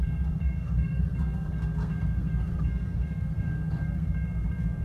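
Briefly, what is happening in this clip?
Freight train of tank cars rolling through a grade crossing, heard from inside a car.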